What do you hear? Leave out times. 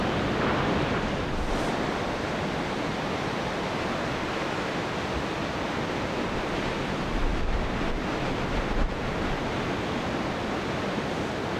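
Sea surf washing and breaking on the shore, a steady rushing hiss, with wind buffeting the microphone in several low rumbling gusts.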